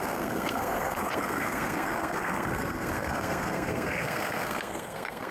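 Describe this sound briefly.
Skateboard wheels rolling on rough asphalt, a steady grinding rumble, with a few sharp clacks of the board.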